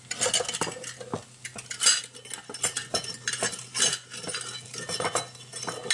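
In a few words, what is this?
kitchen utensils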